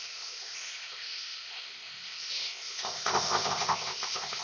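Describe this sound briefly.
Tomatoes cooking in an aluminium kadhai, stirred and scraped with a spoon against the metal pan over a steady hiss.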